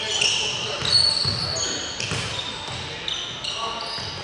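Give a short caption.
A basketball bouncing as it is dribbled on a hardwood gym floor, with sneakers squeaking in short high-pitched chirps as players run and cut.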